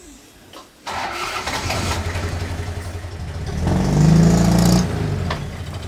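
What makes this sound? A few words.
truck engine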